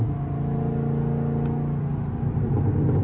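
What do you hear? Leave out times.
Car engine droning inside the cabin while driving.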